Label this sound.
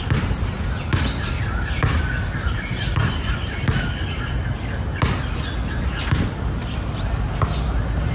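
basketball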